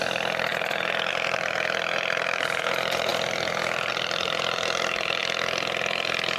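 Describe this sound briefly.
The 1923 English Electric Wren's 398cc ABC flat-twin motorcycle engine, only 3 horsepower, running steadily in flight.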